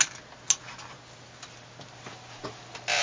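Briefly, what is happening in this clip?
Metal sculpting tools handled on a cluttered worktable.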